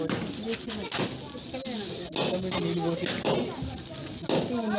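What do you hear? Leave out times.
Homam wood fire crackling with sharp, irregular pops.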